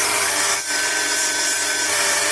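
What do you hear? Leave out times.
Belt grinder with a fine 120-grit belt grinding a steel knife blank held in a sliding jig: a steady hiss of abrasive on steel over the motor's whine.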